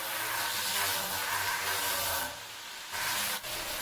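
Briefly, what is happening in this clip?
Angle grinder with a pad working the edge of a stone countertop: a rubbing hiss over the motor's whine. The pitch sags and recovers as the pad is pressed onto the stone and eased off, and the sound drops briefly several times.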